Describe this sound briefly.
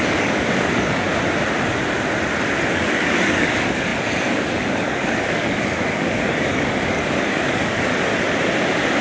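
Ocean surf washing on the beach.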